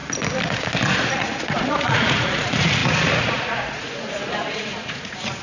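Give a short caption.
A ball being hit and bouncing on a sports-hall floor again and again, each knock echoing in the large hall, amid players' voices.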